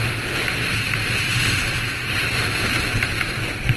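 Snowboard sliding over packed snow at speed, with wind on a GoPro's microphone: a steady hiss over a low rumble, with a few small clicks and a sharper knock near the end.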